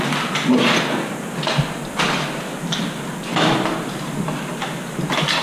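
Irregular footsteps and knocks of gear as a player moves through a concrete stairwell, with a handful of separate thuds and clatters, the loudest about midway.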